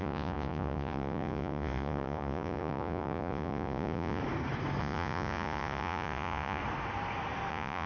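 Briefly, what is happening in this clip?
Steady road traffic noise of cars driving on a city highway, mixed with wind rushing over the microphone.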